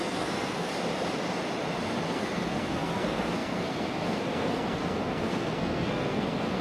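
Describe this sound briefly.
Freight trains on elevated track: the steady rumble and clickety-clack of wagons rolling past.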